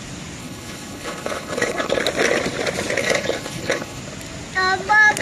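A young child's voice makes short high-pitched vocal sounds near the end. Before that there is a soft crackling rustle, with one sharp snap about three and a half seconds in.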